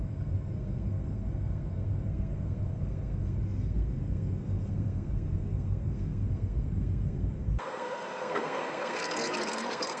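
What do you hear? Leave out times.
Airliner cabin noise in flight: a steady low rumble.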